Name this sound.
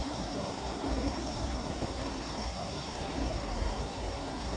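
vacuum cleaner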